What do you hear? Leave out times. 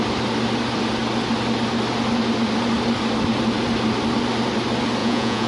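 Aqua Vulcan 7.5 kW wastewater aerator running in an aeration tank: a steady rush of churning, frothing sewage water.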